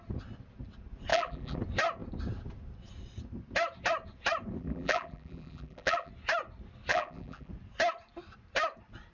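A dog barking repeatedly: about a dozen short, sharp, high-pitched barks, some single and some in quick runs of two or three.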